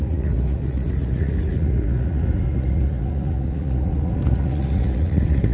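Steady low rumble with a faint, thin, high steady tone above it.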